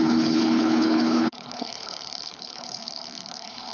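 Honda outboard motor running the small boat at speed, then cutting out abruptly about one and a half seconds in as the boat comes off the plane, leaving only a faint hiss of water.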